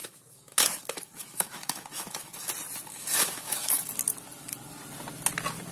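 Crinkling and rustling of a coffee-bean bag being opened and handled, with many sharp crackles and clicks; the loudest crackle comes about half a second in.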